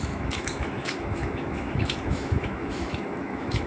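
Chewing and eating sounds close to the microphone: a person chewing food, with scattered small clicks through it.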